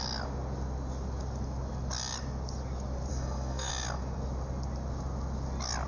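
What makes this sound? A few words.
gull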